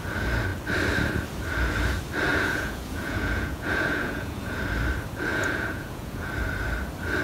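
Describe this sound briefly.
A woman breathing fast and evenly.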